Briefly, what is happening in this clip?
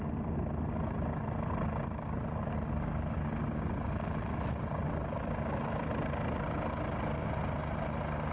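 Two police helicopters flying in low and hovering close, their rotors and turbine engines loud and steady, with a constant low hum under the rotor noise.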